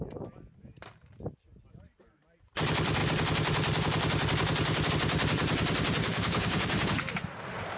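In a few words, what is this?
machine gun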